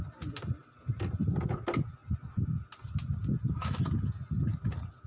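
Cardboard shipping box being handled and cut open with scissors: irregular scraping and rustling of cardboard with a series of sharp clicks and snips.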